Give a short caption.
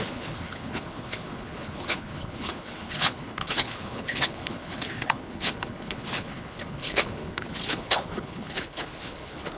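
Small twig-and-stick campfire crackling.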